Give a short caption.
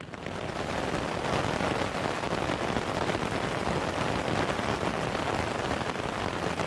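Rain drumming on a tent's fabric, heard from inside the tent.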